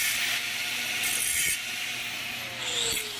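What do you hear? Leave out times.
Stick-welding arc crackling and hissing steadily as a 7018 electrode is run around a pipe-to-flange joint, with a few short breaks where the arc sputters.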